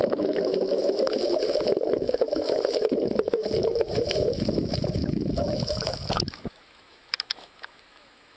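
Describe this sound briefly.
Muffled, dull rushing and gurgling of seawater around a submerged camera.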